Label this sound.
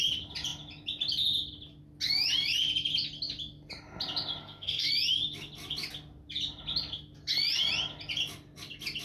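finch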